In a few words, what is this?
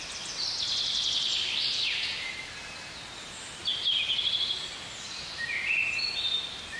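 songbird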